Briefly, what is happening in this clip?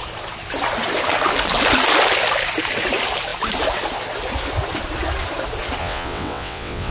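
Small sea waves washing and trickling over a rocky shore.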